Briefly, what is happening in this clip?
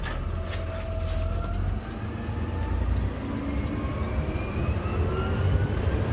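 Garbage truck engine running, heard from inside the cab as the truck drives along.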